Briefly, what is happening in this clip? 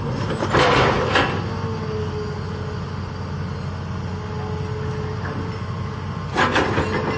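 Hitachi hydraulic excavator working: its diesel engine runs steadily while the hydraulic pump whine rises and falls as the boom and bucket move.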